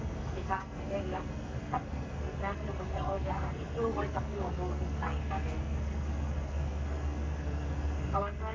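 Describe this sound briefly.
Steady low drone of an Airbus A321 airliner cabin in flight, with a person speaking over it almost throughout.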